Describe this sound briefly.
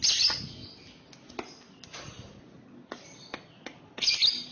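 Lovebird calling.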